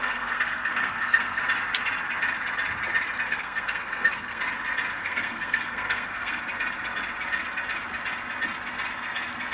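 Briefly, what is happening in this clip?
DCC sound-fitted model diesel locomotives on an OO-gauge layout: recorded diesel engine sound from small onboard speakers mixed with the clatter of model wheels running over the track, gradually getting quieter.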